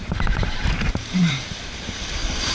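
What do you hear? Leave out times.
Spinning reel and rod being worked hard against a hooked brown shark.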